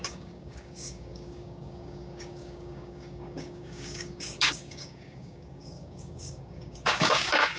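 Light knocks and clicks from an unpainted aero rear lip being handled and shifted on patio tiles, with a longer rustling scrape a little before the end. A faint steady hum runs underneath.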